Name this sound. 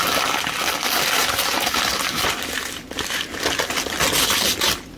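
packaging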